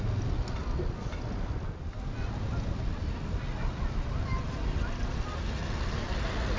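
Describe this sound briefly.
Wind and road noise on the camera microphone of a moving electric trike, a steady low rumble, with people's voices along the street behind it.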